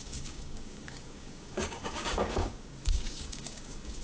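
Trading cards being handled: cards rubbing and sliding against each other, and a few light taps as they are set down on a stack on the table between one and a half and three and a half seconds in.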